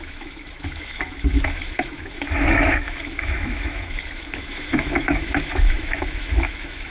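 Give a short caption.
Racing sailboat under way: water rushing and slapping along the hull.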